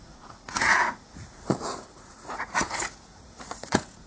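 Paper booklet pages turning with a rustle about a second in, followed by a few light taps and clicks as the booklet and the next book are handled.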